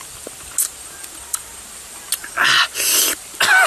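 Mouth sounds of a man eating langsat fruit: a few sharp clicks of chewing, then loud wet slurping and smacking bursts in the second half, with a short voiced sound near the end.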